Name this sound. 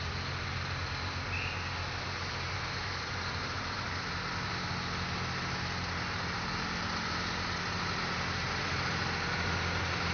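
truck engine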